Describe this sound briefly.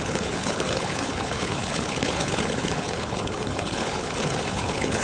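Firework fountain burning, a steady rushing hiss of sparks with scattered small crackles.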